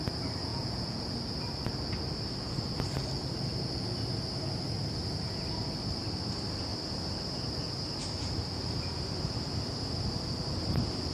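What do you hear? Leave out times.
Crickets chirping in a steady, unbroken high-pitched chorus.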